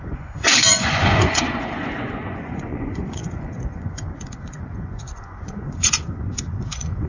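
A single rifle shot about half a second in, followed by the steel target ringing for about a second after the hit. A few smaller sharp clicks come later, twice near the end.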